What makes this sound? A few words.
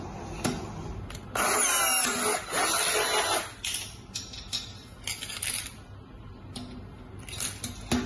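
rivet tool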